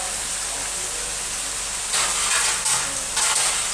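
Diced potato and ridge gourd sizzling with a steady hiss in a kadai. From about halfway there are several quick, uneven scraping strokes as the vegetables are stirred in the pan.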